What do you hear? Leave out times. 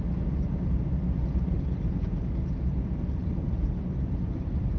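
Steady low rumble of engine and tyre noise inside a truck cab cruising at highway speed.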